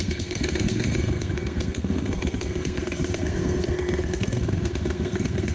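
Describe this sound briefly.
Honda XR650 single-cylinder dirt bike engine running under the rider as the group rides along.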